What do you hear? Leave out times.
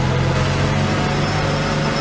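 DJI Phantom 3 Standard quadcopter hovering overhead.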